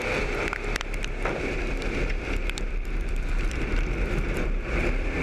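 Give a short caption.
Street stock race car's engine running hard at racing speed, heard from inside the car, its pitch rising and falling with the throttle through the turns.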